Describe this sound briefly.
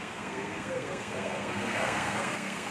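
A steady low engine hum.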